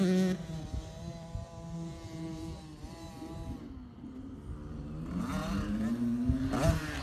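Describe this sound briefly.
Small dirt bike engines running on a motocross track, revving up and dropping back again and again as the riders accelerate, shift and brake.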